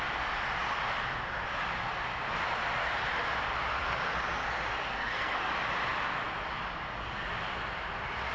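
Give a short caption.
1/8-scale radio-controlled racing buggies running laps on a dirt track: a steady, loud buzz of their small motors that swells and eases as the cars accelerate and pass.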